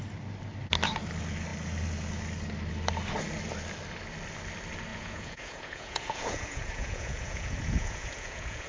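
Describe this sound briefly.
Steady outdoor background of water splashing from a pond fountain, with scattered clicks and knocks of handled fishing gear.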